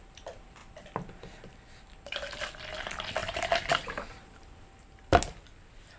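Green tea poured from a plastic bottle into a tall plastic cup for about two seconds, the pitch of the pour rising as the cup fills. Then one sharp knock as the bottle is set down on the table, with a few light handling clicks before the pour.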